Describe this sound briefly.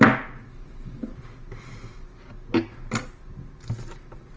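Small carving knife cutting a basswood block, with faint scraping and snicking cuts, broken by sharp clinks of tools being handled.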